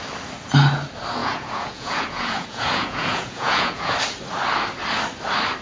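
Cloth duster rubbing across a chalkboard in quick back-and-forth strokes, about two swishes a second, as the board is wiped clean. A short louder sound comes about half a second in.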